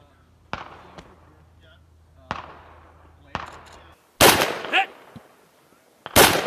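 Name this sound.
gunshot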